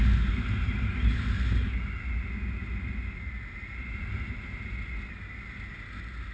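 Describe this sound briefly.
Wind rushing over the microphone of a camera worn by a skydiver flying under an open parachute canopy.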